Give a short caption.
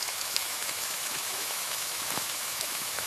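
Pork pieces frying in a hot pan: a steady sizzling hiss with scattered small crackles and pops.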